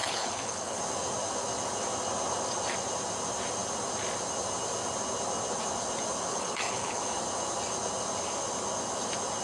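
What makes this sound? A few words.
background hiss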